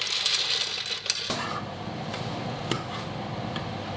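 Dry penne pasta being tipped into a steel pot, the hard pieces clicking and rattling as they fall. About one and a half seconds in, this gives way to a steadier, lower noise with a few knocks.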